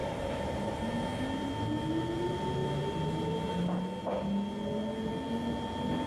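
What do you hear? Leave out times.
Kawasaki C151 metro train heard from inside the car as it picks up speed: its traction motors whine in several tones that climb steadily, over steady running noise and a thin high tone.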